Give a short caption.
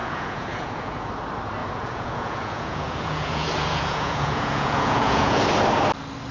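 Street traffic.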